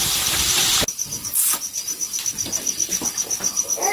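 A cricket chirping steadily, a high pulsing trill at about five pulses a second. In the first second a hiss stops abruptly, and there is a brief loud rustle about one and a half seconds in.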